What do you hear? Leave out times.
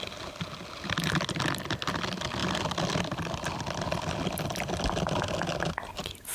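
Silicone bristle scrubbing glove rubbed and brushed against a microphone: a dense, crackly scratching made of many fine ticks, with a few short pauses.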